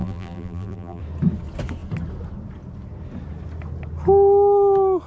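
Low steady hum of the boat's idling engines with a few light knocks. Near the end comes a loud, held 'woo!' shout of about a second.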